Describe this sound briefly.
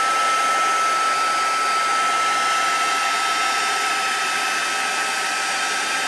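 A handheld hot-air blower running steadily, drying wet paper: a constant rush of air with a steady high whine from its motor.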